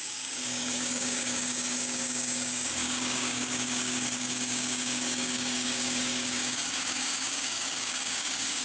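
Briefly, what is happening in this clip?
CNC milling machine cutting aluminium with an end mill, its spindle driven by a DMM DYN4 AC servo motor: a steady high hiss from the chip-clearing nozzle blowing over the cut, with a steady low hum from the spindle drive.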